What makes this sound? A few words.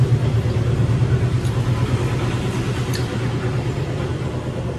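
vehicle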